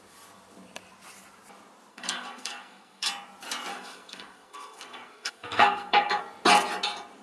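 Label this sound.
fire steel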